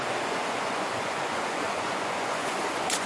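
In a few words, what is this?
river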